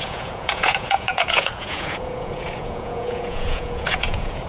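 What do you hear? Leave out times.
Rustling and crackling of a jute twine lashing being wrapped and pulled tight around a wooden pole, with dry leaf litter crunching underfoot.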